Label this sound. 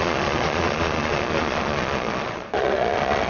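locomotive horn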